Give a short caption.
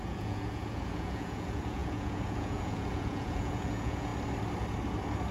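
Fire department aerial ladder truck's diesel engine idling with a steady low rumble.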